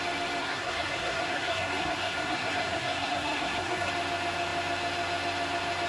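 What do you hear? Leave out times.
Metal lathe running under power with a steady motor and gear whine.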